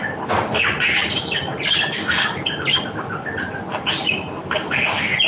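Budgerigar chatter: a quick, continuous run of short chirps, squawks and clicks.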